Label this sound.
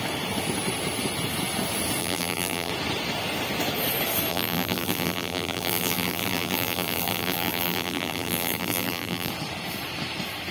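passenger train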